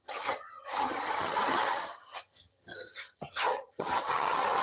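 Steel hand trowel scraping wet mortar across a mesh-covered wall. It makes several spreading strokes: two long ones about a second and a half each, with short scrapes between.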